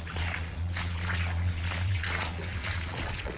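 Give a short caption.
Shallow floodwater and mud sloshing and splashing, with irregular crackling splashes through most of it and a low steady rumble of wind on the microphone.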